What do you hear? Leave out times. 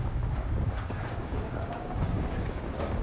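Wind and motion rumble on a camera carried by a running runner, over the footsteps of a crowd of runners on pavement, with scattered voices.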